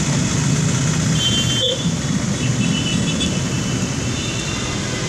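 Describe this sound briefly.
Slow city traffic in heavy rain: engines running and tyres hissing through water on the road, under a steady wash of rain.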